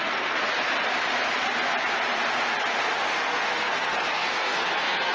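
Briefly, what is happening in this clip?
Rubber-tyred Montreal Metro train pulling out of the station, a loud rushing noise that thins and fades as it goes into the tunnel.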